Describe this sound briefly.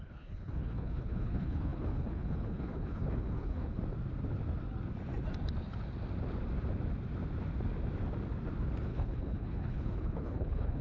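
Wind buffeting the microphone of a camera on a mountain bike being ridden: a steady, heavy low rumble that never lets up.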